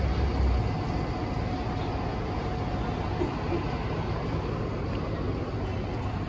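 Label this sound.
bus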